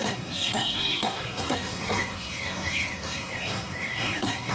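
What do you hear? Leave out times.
Irregular sharp clinks and knocks of knife-and-block butchering work, with small birds chirping.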